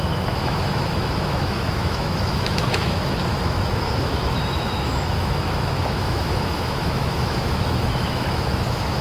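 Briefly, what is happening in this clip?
Streamside ambience: a continuous high-pitched insect drone over the low, steady rush of moving water, with a few faint short chirps.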